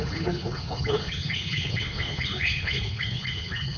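A bird sings a quick run of about ten repeated chirping notes, about four a second, starting about a second in and stopping just before the end. A steady high-pitched whine and a low background rumble run underneath.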